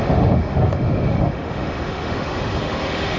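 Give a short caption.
Wind rushing over the microphone with engine and road noise from a two-wheeler riding through traffic.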